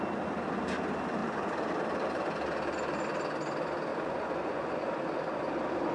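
Steady drone of diesel buses running at a bus stand, mixed with street traffic.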